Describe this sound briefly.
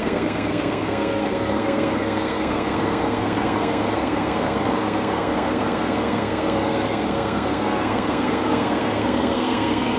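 Heavy diesel engine of construction machinery idling steadily, with a regular low throb.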